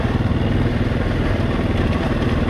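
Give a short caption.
2016 KTM 350 XCF-W's single-cylinder four-stroke engine with a full Akrapovic exhaust, pulling the bike along a dirt trail.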